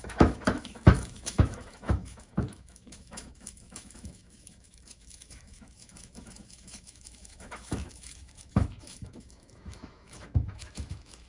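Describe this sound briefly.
Irregular rustling, scuffling and soft thumps of a kitten pouncing on, batting and biting a feather wand toy on a plush blanket.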